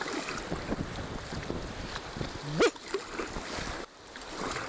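Rough river water in rapids splashing and slapping around a wooden dugout canoe, with wind buffeting the microphone. About three seconds in comes one sudden, very loud hit, the loudest moment.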